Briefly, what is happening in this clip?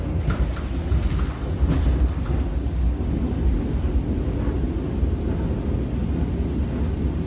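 SKM local electric train running, heard from inside the carriage as a loud, steady low rumble.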